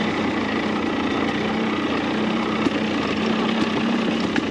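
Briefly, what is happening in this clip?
Dirt bike engine running at low revs.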